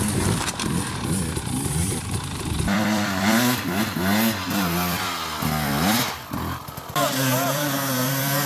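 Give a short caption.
Enduro dirt bike engines revving in bursts, the pitch rising and falling as the throttle is worked.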